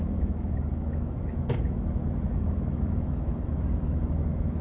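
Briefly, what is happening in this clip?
Car running on the road, heard from inside the cabin: a steady low engine and road rumble, with the engine note rising and falling a few times.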